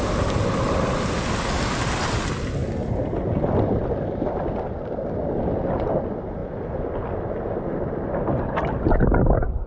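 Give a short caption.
Water heard by a camera riding the current of a fast-moving lazy river.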